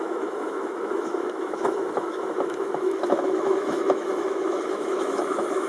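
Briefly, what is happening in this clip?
Summer toboggan sled running down a stainless-steel trough track: a steady rumble with scattered sharp clicks and knocks.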